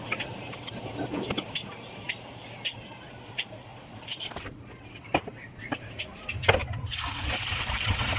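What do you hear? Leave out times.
Scattered light clicks and rustles from handling chopped spinach leaves.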